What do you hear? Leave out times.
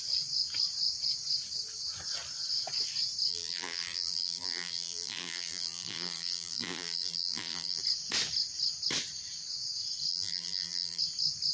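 Irregular sharp strikes of a hooked blade beating overripe oil palm fruit bunches to knock the loose fruitlets off, some strikes in quick pairs. A steady, pulsing high insect chorus runs underneath.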